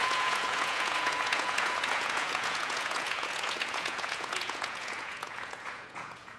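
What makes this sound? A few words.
applause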